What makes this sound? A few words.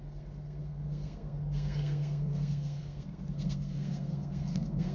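machine hum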